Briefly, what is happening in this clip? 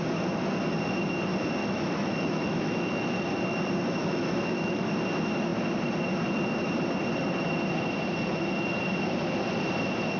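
Steady aircraft turbine noise on the apron: a loud rumble with a constant high whine held over it.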